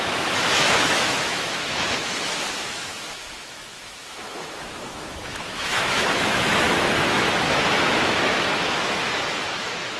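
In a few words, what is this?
noise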